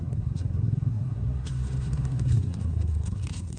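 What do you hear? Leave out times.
Zippo lighters being handled: a few sharp metal clicks spread apart.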